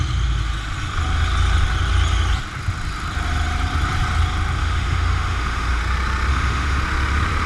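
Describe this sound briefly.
Go-kart engine running continuously as the kart is driven around an indoor track.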